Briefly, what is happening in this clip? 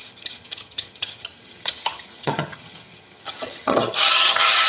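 Cast-iron side of an old Record trying plane rubbed back and forth on wet 100-grit wet/dry abrasive paper, dressing the rough side flat.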